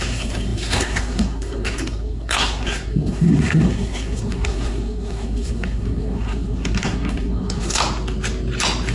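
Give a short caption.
Scattered clicks and knocks of a knife, containers and a plate on a granite countertop, with crinkling of a paper butter wrapper as butter is cut from the stick.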